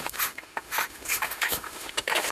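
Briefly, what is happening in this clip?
Irregular clicks and metallic taps of steel standing-seam roofing sheet being bent and crimped by hand with a hand seamer at the eave.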